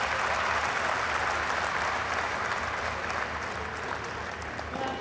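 Tennis crowd applauding, a dense clapping that holds steady and then gradually dies down toward the end.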